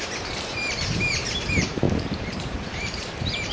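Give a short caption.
Outdoor ambience with wild birds calling.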